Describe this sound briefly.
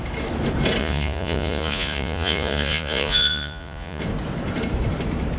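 Rental bicycle rattling and clicking as it is ridden over a paved path, with wind rushing on the microphone.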